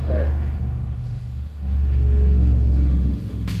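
A low steady rumble that swells about two seconds in and drops away shortly before the end, under a single spoken word at the start.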